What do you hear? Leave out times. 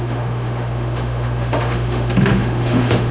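Dover elevator single-slide car door moving.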